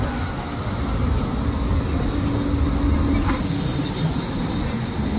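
Blackpool Flexity 2 tram pulling into a stop: its wheels rolling on the rails with a steady rumble, a low hum and a faint high whine, and a single click about three and a half seconds in.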